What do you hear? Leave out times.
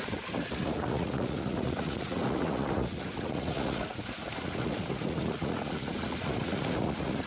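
Wind buffeting the microphone in uneven low gusts over the rushing, swirling water of a whirlpool.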